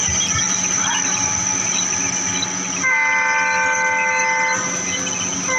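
Diesel locomotive's horn sounding: one long blast of about a second and a half a little past halfway, then a short blast starting near the end.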